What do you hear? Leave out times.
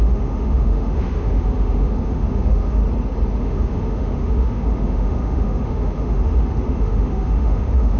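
Steady low rumble inside a car stopped at a traffic light.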